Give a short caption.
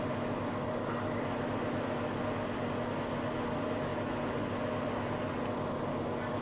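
Steady low hiss with a faint hum, unchanging throughout: room tone. The long inhale on the vape makes no sound that stands out from it.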